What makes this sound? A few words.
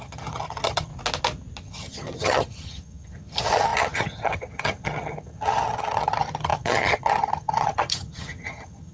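paper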